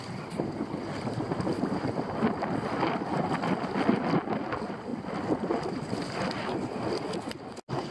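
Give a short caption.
Wind buffeting the microphone over choppy sea, with water splashing and slapping against a moving kayak's hull.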